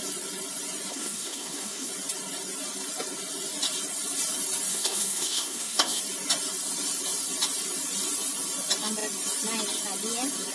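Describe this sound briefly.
Stir-fry sizzling in a wok, a steady hiss.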